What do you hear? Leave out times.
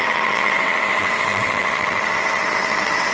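Landa VNG4-3000 gas-fired hot-water pressure washer running.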